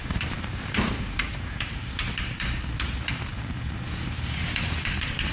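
Chalk tapping and clicking against a blackboard while writing: a string of irregular sharp ticks, with a pause in the middle and a quicker run of about five a second near the end.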